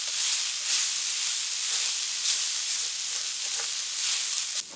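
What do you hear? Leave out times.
Cauliflower and aubergine pieces sizzling in oil in a frying pan while being stirred with a spatula.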